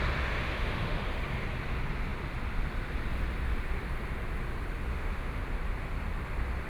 中山區大佳里, Taipei City - Aircraft flying through
Aircraft flying through, Traffic Sound, Binaural recordings, Zoom H4n+ Soundman OKM II